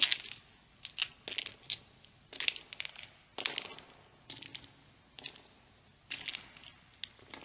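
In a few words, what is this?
footsteps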